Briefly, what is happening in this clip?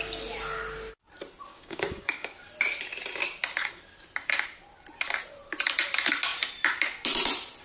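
Clinks and knocks of metal tongs and a steel mixer-grinder jar being handled.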